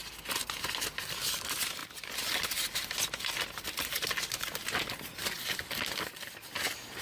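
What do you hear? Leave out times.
Plastic compost bag, a Westland Gro-Sure seed compost sack, crinkling and rustling in irregular crackles as it is handled and opened.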